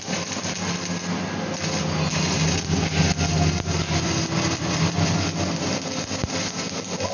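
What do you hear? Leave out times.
Stick (SMAW) welding arc burning a 7016 electrode, crackling and sizzling continuously, over a steady low hum.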